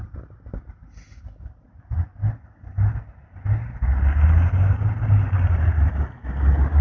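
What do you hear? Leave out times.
Freeway traffic rumbling steadily.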